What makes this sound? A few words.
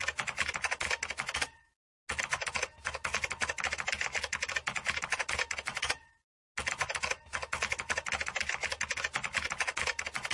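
keyboard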